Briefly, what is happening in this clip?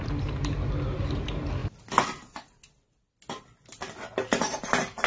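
A sun conure knocking and pushing an aluminium drink can across a wooden floor with its beak: a run of irregular clattering knocks and rattles from the can.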